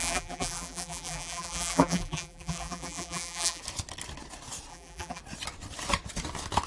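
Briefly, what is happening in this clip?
A retail pack of baseball cards being torn open by hand: irregular tearing and crinkling of the wrapper packaging, coming in bursts with quieter gaps between.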